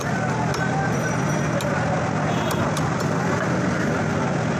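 Steady street traffic drone, with a few sharp clicks and knocks scattered through it.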